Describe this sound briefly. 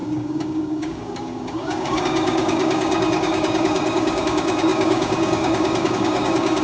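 CNY E960 computerised sewing/embroidery machine sewing a decorative stitch.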